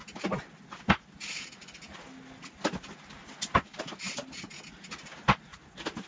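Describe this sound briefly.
Mountain bike rocking in a homemade wooden manual-machine trainer: irregular knocks and clicks from the tyres and bike against the wooden frame as the rider pulls up onto the rear wheel and drops back, with short bursts of hiss in between.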